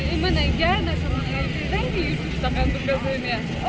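People talking, not close to the microphone, over a steady low rumble.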